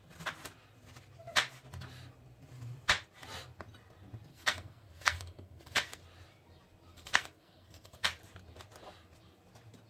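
Kitchen knife slicing apple wedges on a wooden cutting board. The blade taps sharply on the board about eight times at an uneven pace, over a faint low hum, and the taps stop about eight and a half seconds in.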